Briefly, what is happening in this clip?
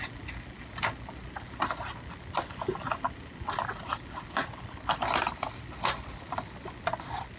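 Scissors cutting out a paper flower shape: many short, irregular snips, with the paper rustling as it is turned.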